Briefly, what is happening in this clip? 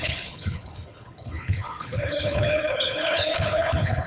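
Several basketballs being dribbled and bouncing on a hardwood gym floor, giving irregular, overlapping thuds that echo in the large hall.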